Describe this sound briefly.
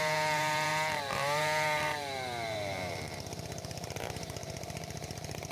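Two-stroke chainsaw running at full throttle, ripping lengthwise through a sengon log.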